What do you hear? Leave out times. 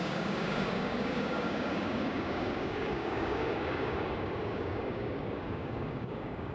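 Boeing 777-200ER's twin Pratt & Whitney PW4090 turbofans at approach power as the airliner flies low directly overhead on final approach. The engine noise swells.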